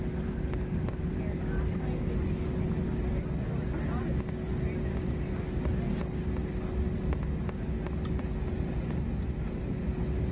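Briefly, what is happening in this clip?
Cabin noise of an Airbus A321-231 taxiing, its IAE V2500 engines at low power.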